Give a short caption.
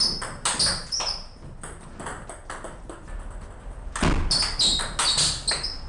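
Celluloid-type table tennis ball struck back and forth with rubber-faced paddles and bouncing on the table in a fast drill rally. The clicks come in several quick bursts with short lulls between them.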